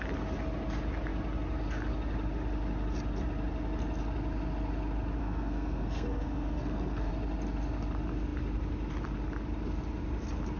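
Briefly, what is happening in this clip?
Steady low rumble and hum of a large vehicle running close by, with a few faint clicks.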